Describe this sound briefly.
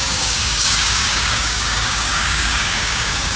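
Outdoor ambience.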